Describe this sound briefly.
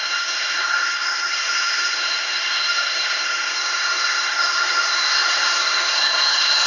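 Electric RC scale helicopter (Lockheed XH-51 model, 700 size, 1.6 m rotor) running its motor and main rotor: a steady whine with rotor hiss, loudest as it hovers close.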